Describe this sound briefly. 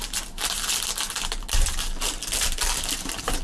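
Foil wrapper of a trading card pack being crinkled and torn open.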